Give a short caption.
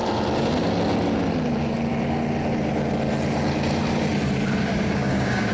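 High-performance offshore powerboat engines running at speed, with wind buffeting the microphone.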